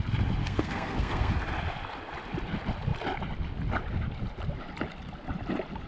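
Small lake waves lapping and sloshing right against a camera held at the water's surface, with many short splashy ticks, and wind rumbling on the microphone.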